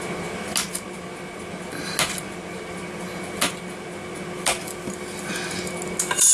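A long thin blade slicing down through a log of polymer clay and clicking against a marble work surface with each cut: four sharp clicks about a second apart, then a louder clatter near the end.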